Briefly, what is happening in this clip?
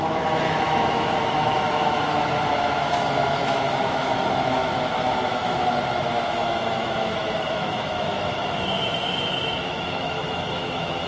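Electric metro train of Kolkata's East-West Metro running alongside an elevated platform, its motors whining over a steady rumble, with some wheel squeal. The whine slowly falls in pitch.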